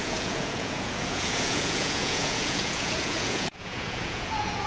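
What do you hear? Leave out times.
Water splashing and lapping in an indoor pool as a child kicks and paddles, over a steady wash of water noise in the echoing pool hall.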